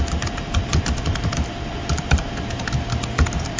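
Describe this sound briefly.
Typing on a computer keyboard.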